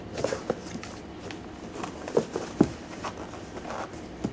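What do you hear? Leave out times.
Cats shifting and scrabbling in a cardboard box: irregular scratching, rustling and light knocks of claws and bodies against the cardboard, coming in clusters.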